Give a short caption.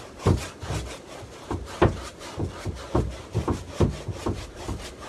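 Paint being rubbed and scrubbed onto a stretched canvas by hand, in quick irregular strokes, each with a soft knock or thump of the canvas.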